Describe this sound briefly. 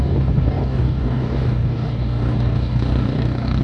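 Steady rumbling noise for most of the first two-thirds.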